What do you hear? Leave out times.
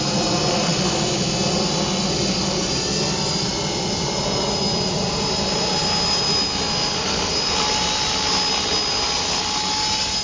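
CopterX 450 SE electric RC helicopter spooling up: a few light clicks.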